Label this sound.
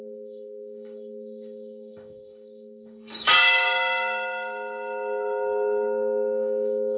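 church bell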